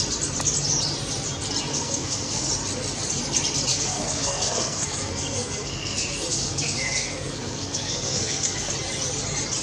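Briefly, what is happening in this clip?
A flock of rosy starlings chattering in a tree: a dense, continuous high chatter of many overlapping calls, with a few lower falling calls standing out now and then.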